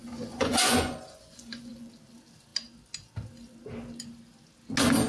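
Kitchenware being handled: scattered light knocks and clicks, with two louder bursts, one about a second in and one near the end.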